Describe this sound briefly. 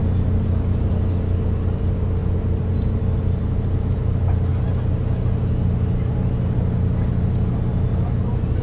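Crickets chirping in a steady, high, even chorus over a constant low hum.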